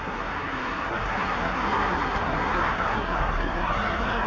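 Airbus A340-300's four CFM56 turbofan engines at takeoff thrust during the takeoff roll: a steady rushing jet noise that builds slightly about one and a half seconds in and then holds. Wind buffets the microphone underneath.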